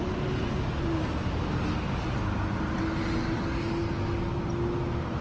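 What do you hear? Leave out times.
Diesel semi-trucks with trailers driving past one after another over steady road traffic noise.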